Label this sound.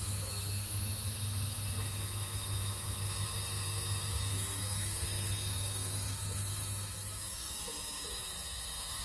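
lint remover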